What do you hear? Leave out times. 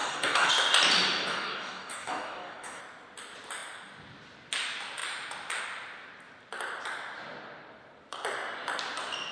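Table tennis rallies: the ball clicks off the paddles and bounces on the table in a quick back-and-forth.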